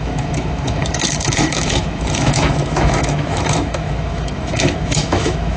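Hard plastic parts of a combining robot toy clicking and knocking as its arms are plugged onto the sides and the figure is handled: a scatter of sharp, irregular clicks, two of the loudest about one and a half and five seconds in.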